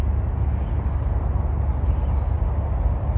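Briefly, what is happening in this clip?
Outdoor ambience: a steady low rumble.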